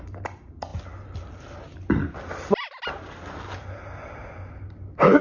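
A man reacting to the heat of spicy jalapeño food: soft mouth and chewing clicks, then a loud coughing vocal burst about one and a half seconds in, open-mouthed heavy breathing, and another short loud vocal sound near the end.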